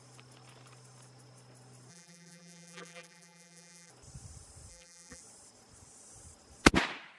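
A single rifle shot from a .375 CheyTac Improved, fired near the end: one sharp, very loud crack with a short ringing tail. Before it, a steady buzz of insects.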